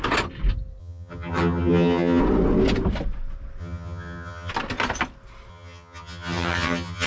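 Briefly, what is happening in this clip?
Irregular knocks, bumps and rustling from someone working in a van's cargo area as a dog is brought aboard.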